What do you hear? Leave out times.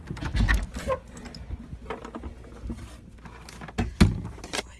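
Handling noise of a phone being moved about.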